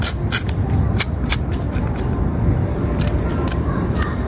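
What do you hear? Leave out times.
Knife blade scraping scales off a whole fish in quick strokes.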